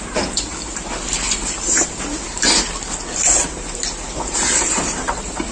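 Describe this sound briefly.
Two people eating rice and chicken curry by hand in a mukbang: wet chewing and lip-smacking in short, irregular smacks.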